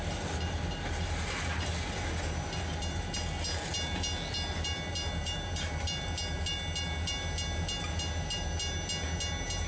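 Freight train boxcars rolling past with a steady low rumble and wheel clatter. From about two and a half seconds in, a level-crossing bell rings rapidly over it.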